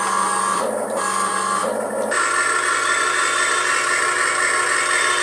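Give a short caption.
Electric gear motors of a 1/12-scale RC excavator whining steadily as it works its arm.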